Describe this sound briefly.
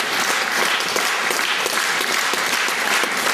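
Theatre audience applauding, many hands clapping together in a dense, even patter.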